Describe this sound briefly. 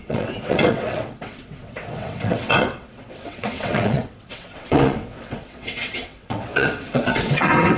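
A kitchen knife chopping iceberg lettuce on a round wooden chopping board: irregular knocks of the blade on the wood.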